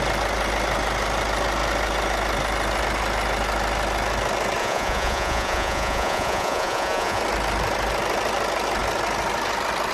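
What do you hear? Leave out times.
Volkswagen Golf 6 2.0 TDI four-cylinder diesel idling steadily, heard close up at the intake manifold.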